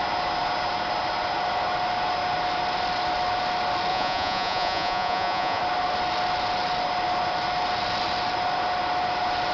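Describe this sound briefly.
Electric motor spinning a sanding disc at steady speed, giving a loud, steady whine. A higher hiss comes and goes in short spells as the sperm whale jawbone is ground against the disc.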